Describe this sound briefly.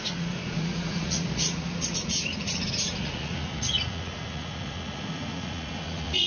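Wahl Glory cordless electric hair clipper running with a steady buzz as it trims a cat's facial fur, with short scratchy sounds here and there as the blades pass through the fur.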